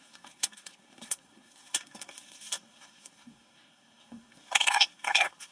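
Light clicks and rattles of wires and metal crocodile clips being unclipped and handled as a small 12V test circuit is taken apart. About four and a half seconds in comes a quick series of high, squeaky chirps.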